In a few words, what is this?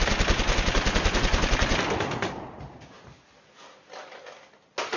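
machine gun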